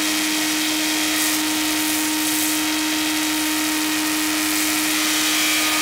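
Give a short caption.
Spindle shaper running with a loud, steady whine, profiling a raised panel.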